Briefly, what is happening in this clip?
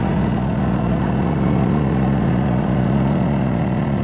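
Daedong hydraulic vibratory pile driver on an excavator running: a loud, steady mechanical drone with several held pitches as it vibrates steel piles into the ground.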